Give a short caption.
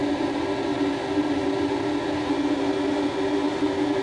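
Steady mechanical hum with two low droning tones, unchanging throughout.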